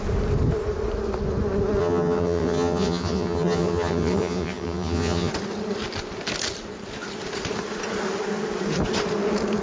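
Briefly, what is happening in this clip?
Swarm of wild honey bees buzzing steadily around their comb, a continuous drone.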